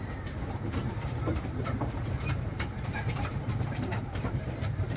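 Amusement-park toy train running, with a steady low rumble and irregular sharp clacks and rattles of the cars along the track.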